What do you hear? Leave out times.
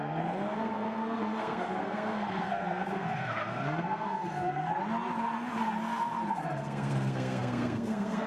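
Drift cars' engines revving hard, the pitch climbing and dropping again and again as the throttle is worked, over tyres squealing and skidding through the slides.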